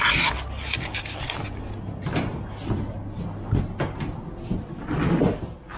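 Scattered light knocks and clicks against a wooden table and chairs, over a low steady hum.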